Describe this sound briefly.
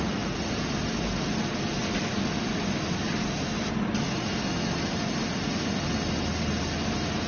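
Laser engraving machine running while it etches a wine glass turned in a rotary chuck: a steady hiss over a low hum.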